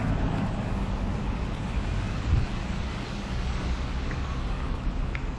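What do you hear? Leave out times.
A car passing on the road close by.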